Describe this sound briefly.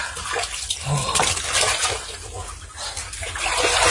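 Hands digging in wet mud and water inside a burrow in an earth bank: squelching, trickling and splashing, with a few sharp knocks.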